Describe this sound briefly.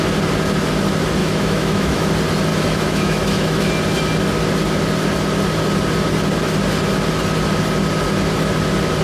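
Coffee roaster's cooling tray running, its rotating stirring arms churning a bed of roasted beans: a steady machine hum under the hiss of tumbling beans.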